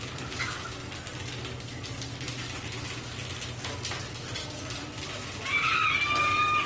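A bird calling once about six seconds in: one long call at a steady pitch that drops at the end, over faint scattered ticks.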